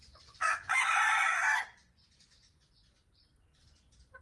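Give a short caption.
Chickens clucking.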